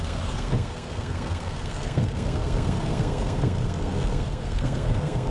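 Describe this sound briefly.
Heavy rain and a low, steady rumble of tyres ploughing through standing floodwater, with water spraying up against the car, heard from inside the car.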